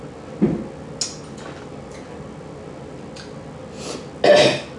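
A person burping while eating snow crab legs, with short smacking clicks of mouth and shell between. The loudest sound comes about four and a half seconds in.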